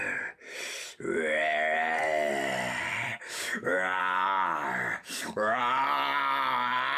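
A person's voice making long, drawn-out moaning, groaning cries, four in a row with pitch that rises and falls, broken by quick noisy breaths between them.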